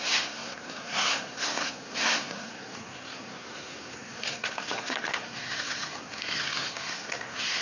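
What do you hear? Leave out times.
Hand scooping and rubbing a damp salt-and-flour paste over a whole fish on a metal plate.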